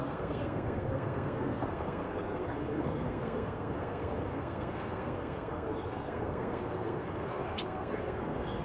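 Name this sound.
bird chirps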